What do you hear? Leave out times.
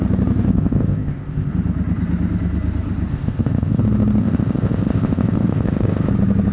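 Triumph Scrambler 1200 XC's 1200 cc parallel-twin engine running at low revs as the bike rolls slowly through an underground car park.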